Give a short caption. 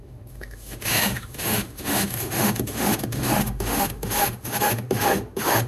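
Metal utensil scraping flaky frost off the inside of a freezer in quick, repeated strokes.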